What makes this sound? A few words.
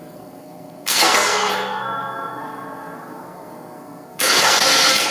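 winch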